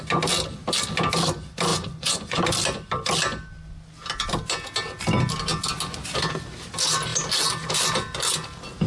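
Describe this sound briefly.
Hand ratchet clicking in quick runs as the brake caliper bracket bolts are run in and tightened.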